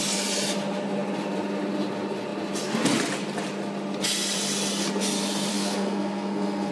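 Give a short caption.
Automatic clay-cutting machine on a pug mill running through its cutting cycle: a steady motor hum.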